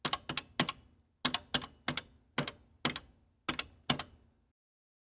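A pay phone being dialed: about ten buttons pressed one after another at an uneven pace, each press a sharp double click, with no dial tones. The presses stop about four and a half seconds in.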